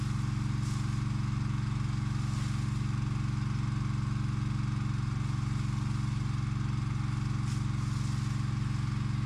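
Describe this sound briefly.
Engine of a firefighting pump rig on a Yanmar C30R crawler carrier running steadily at a constant speed while the pump feeds a fire hose spraying water, with a faint hiss above the engine hum.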